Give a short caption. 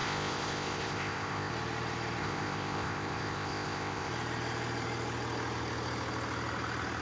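5.9 Cummins turbo-diesel engine idling steadily on its first startup after an overhaul.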